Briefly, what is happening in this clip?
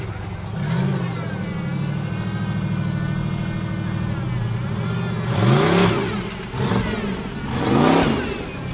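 Formula offroad buggy's engine running hard at high, steady revs as it climbs a steep dirt slope.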